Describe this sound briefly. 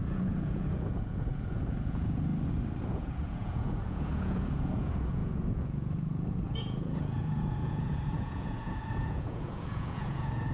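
Steady engine and wind rumble of a motorcycle ride through traffic, with vehicle horns tooting now and then.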